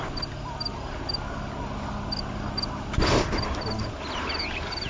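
Outdoor ambience: short high chirps, often in pairs, repeating a few times a second over a steady low hum, with one sharp knock about two and a half seconds in.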